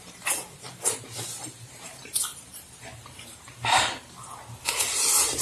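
A person eating fried noodles close to the microphone: short wet chewing and smacking sounds, a louder one about four seconds in, then a longer slurp of noodles near the end.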